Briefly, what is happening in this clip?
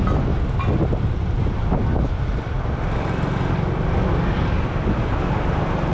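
Steady riding noise from a moving scooter: wind rushing over the microphone, with the scooter's engine and tyre noise underneath.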